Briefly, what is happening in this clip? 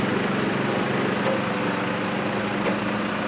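A small engine-driven pump running steadily at the trench, over the idling diesel engine of an FB200.2 backhoe loader, with a few light knocks of tools.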